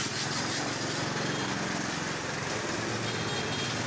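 A small engine running steadily at idle, with short clicks and scrapes of a ladle in a metal pot.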